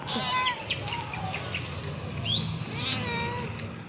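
Hungry stray cat meowing twice, about half a second in and again about three seconds in, as it is fed.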